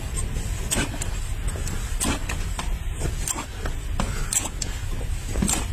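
Curved hoof knife slicing horn from a horse's hoof, a short sharp cutting stroke about once a second, over a steady low rumble.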